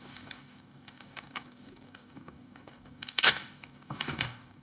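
Clear plastic and packing tape handled by hand: soft rustling and small clicks, with one short, loud crinkling rip about three and a half seconds in.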